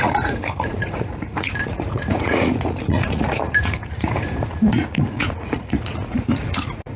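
Eating sounds at a close microphone: cutlery clinking and scraping on plates, with wet chewing of spaghetti and fried chicken, in irregular short clicks that thin out near the end.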